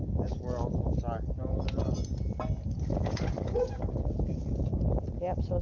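Indistinct talking over a steady low rumble, with a few short clicks.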